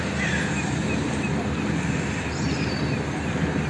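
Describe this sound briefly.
Harbour ambience: a steady low rumble with a few faint, short bird calls over it.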